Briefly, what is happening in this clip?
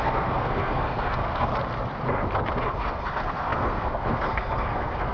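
Wind buffeting the microphone in a steady heavy rumble, over water rushing and splashing past a Nacra 15 sailing catamaran under way.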